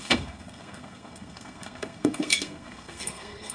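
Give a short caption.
Wooden spatula stirring stinging nettles in a metal pan, with irregular knocks, clinks and scrapes against the pan.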